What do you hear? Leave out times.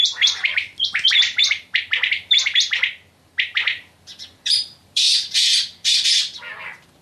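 Several caged common quails calling over one another: short, sharp, high-pitched calls repeated in quick runs, with brief pauses between runs.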